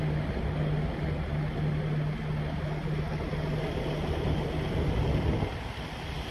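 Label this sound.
engine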